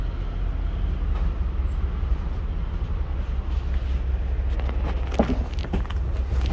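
Steady low rumble of a moving vehicle, with a handful of sharp clicks and knocks in the last couple of seconds.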